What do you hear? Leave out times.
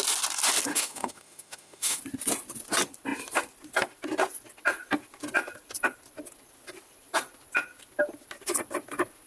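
Plastic gallon jug handled and its screw cap twisted open by hand.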